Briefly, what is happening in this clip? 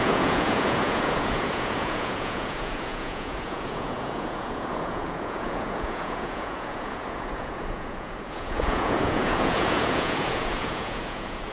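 Ocean surf.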